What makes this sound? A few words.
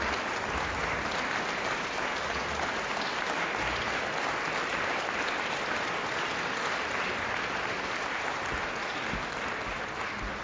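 audience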